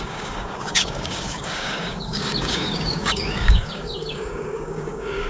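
Crack climbing on sandstone: scuffing and scraping of taped hands against the rock, with a couple of sharp clicks and a low thump about three and a half seconds in.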